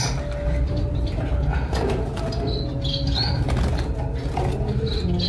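Caged finches fluttering their wings in short bursts as a hand reaches in to catch one, with a few brief high chirps, a pair of them near the end.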